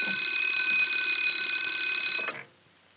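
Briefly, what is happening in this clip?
Wall-mounted telephone's bell ringing.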